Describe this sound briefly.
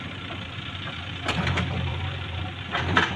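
JCB 3DX Plus backhoe loader's diesel engine running while its backhoe bucket digs into dry earth. Irregular scraping, knocks and clanks of the bucket and arm come through it.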